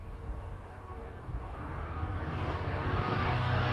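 A pair of Class 66 diesel locomotives, with their two-stroke V12 engines running, approaching on a freight train. There is a low engine drone with a rushing noise over it, and both grow steadily louder from about halfway through as the locomotives draw near.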